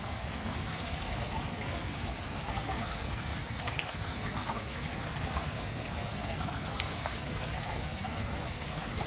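Shallow stream running and trickling over a bed of pebbles and stones, a steady flow.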